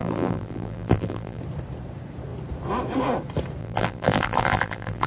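Small clicks, taps and rustling of lipstick tubes and other cosmetics being handled and packed into a black leather bag, with a single sharp click a little after half a second in and a quicker run of clicks and rustles in the last two seconds.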